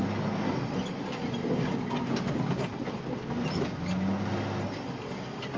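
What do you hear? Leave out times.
Caterpillar 525B skidder's diesel engine running as the machine drives, its pitch rising and falling, with constant rattling and clanking from the machine.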